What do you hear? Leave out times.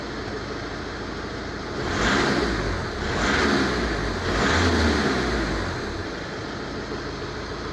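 Car engine at idle, revved in quick blips of the accelerator pedal.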